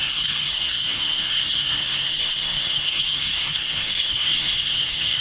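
Kitchen faucet running steadily, water pouring over hair and splashing into a stainless steel sink as shampoo is rinsed out; a constant, even hiss.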